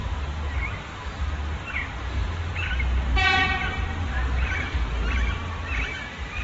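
Small birds chirping off and on in woodland over a low rumble. About three seconds in, one brief, louder pitched sound cuts through.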